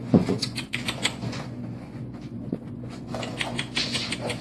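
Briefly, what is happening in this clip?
Three-week-old puppies crawling about in a plastic kiddie pool: irregular scratching, tapping and rustling of small paws and claws on the plastic and the blanket, in bursts, over a faint steady hum.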